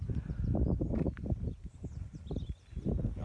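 Wind buffeting an open-air microphone in gusts, loudest at the start and easing off near the middle, with small birds chirping faintly in the background.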